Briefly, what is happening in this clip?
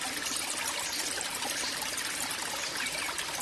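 Small waterfall trickling and splashing onto rocks, a faint, steady rush of water.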